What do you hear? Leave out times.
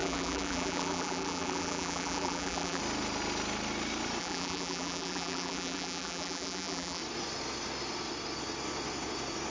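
Wood-Mizer LT35 hydraulic portable bandsaw mill running on its 25 hp gas engine, the band blade sawing a dead ash log.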